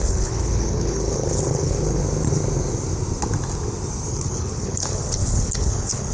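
Steady high-pitched chirring of insects such as crickets over a low rumble, with a few short sharp clicks in the second half.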